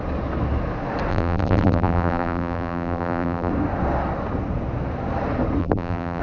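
Steady outdoor city traffic noise, with a short run of faint high ticks about a second in and a single sharp click near the end.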